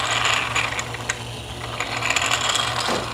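3D-printed plastic model of a Toyota 22RE inline-four engine turning over: its plastic gears, pistons and valve train click and rattle faintly, swelling and fading roughly every couple of seconds, over a steady low hum.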